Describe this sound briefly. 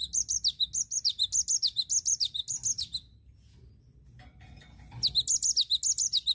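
Cinereous tit (gelatik batu) singing.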